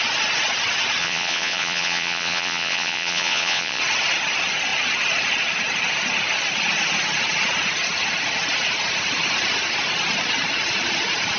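Steady rush of rain and of traffic driving through deep floodwater on the road, with vehicle engines running low underneath.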